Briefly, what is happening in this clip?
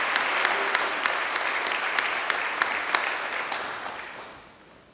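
Audience applauding.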